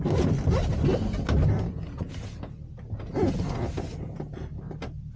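Irregular knocks and rattles inside a glider's cockpit over a steady low rumble, with the sharpest knock about a second in.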